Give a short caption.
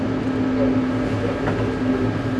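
Steady hum inside an A320 full flight simulator cockpit: a low rumble under a held tone that wavers slightly, with a few short clicks.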